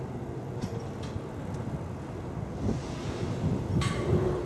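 Shinkansen bullet train moving slowly, a steady low rumble, with a sharp click about four seconds in.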